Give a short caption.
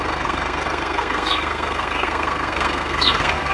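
Tractor engine running steadily with an even low chug.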